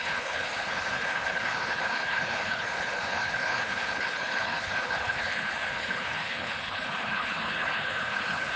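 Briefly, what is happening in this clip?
Handheld gas torch burning with a steady hiss and a high whistle running under it as it heats copper pipe joints for soldering.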